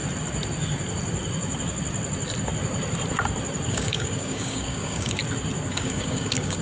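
Steady high chirring of night insects, with faint soft squishing and small clicks as a child mixes rice and dal by hand on a steel plate. One brief sharp tick stands out about three seconds in.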